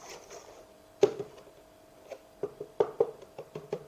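Plastic housing of an OOKAS ceiling exhaust fan knocking and clicking as it is handled and turned over: a sharp knock about a second in, then a run of lighter taps and clicks.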